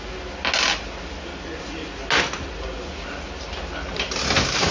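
A single sharp clink of a coin put down on a wooden counter about two seconds in, after a brief rustle. Near the end come the mechanical clacks of the keys of an antique brass cash register being pressed.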